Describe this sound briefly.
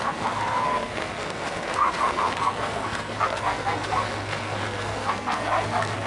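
Dogs barking and yipping at intervals, some way off.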